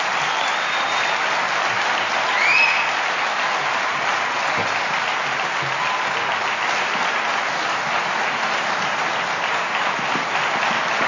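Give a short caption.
Audience applauding steadily.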